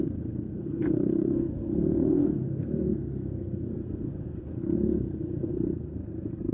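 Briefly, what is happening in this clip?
Four-stroke enduro dirt bike engine revving up and down in repeated throttle bursts while climbing a rough trail, with a few sharp knocks and clatter from the bike over the ground.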